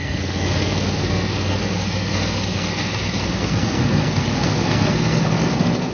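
Supercharged nitro-burning V8 of a Top Fuel dragster idling, loud and steady, with a low rough running note. It cuts off suddenly near the end.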